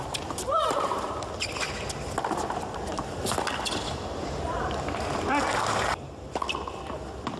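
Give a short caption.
Tennis rally.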